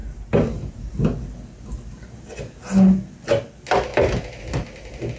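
Scattered light clicks and scrapes of a screwdriver tip prying at the locking tabs of a keyboard's plastic speaker-grill housing, about a dozen small knocks over several seconds.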